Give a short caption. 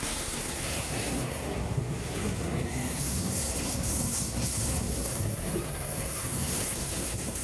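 Intermodal freight train's cars rolling steadily past, wheels rumbling and clacking over the rail joints.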